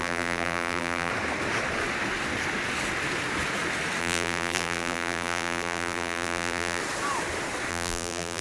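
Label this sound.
creek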